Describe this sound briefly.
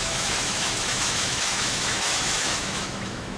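Soft rustling and a few light handling clicks as items are picked up and moved on a kitchen counter, over a faint steady room hiss.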